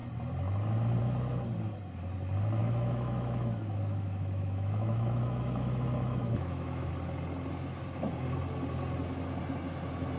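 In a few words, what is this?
backhoe loader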